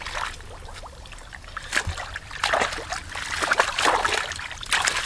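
Shallow muddy water sloshing and splashing in irregular bursts as a man wades and gropes through it with his hands. The loudest splashes come about four seconds in.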